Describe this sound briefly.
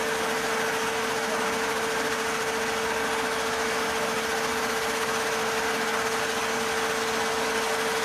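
Dazzini TCI260VH chain saw running steadily, its chain cutting a vertical slot in wet stone: a constant mechanical whir with a steady hum through it.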